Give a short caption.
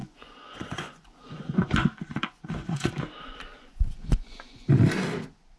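Kitchen handling sounds while ribs are coated with barbecue sauce in a slow cooker: irregular clicks, taps and rustling of hands, food and containers.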